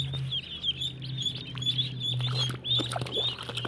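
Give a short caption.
A large flock of domestic ducklings peeping nonstop, many short high calls overlapping into a dense chorus.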